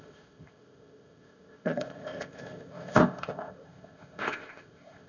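Clatter of hard household objects being handled: three short knocks and rattles with a brief ring, about two, three and four and a half seconds in, the middle one the loudest.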